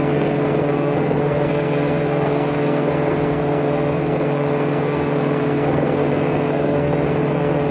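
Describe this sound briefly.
Multirotor camera drone's motors and propellers humming steadily while it hovers.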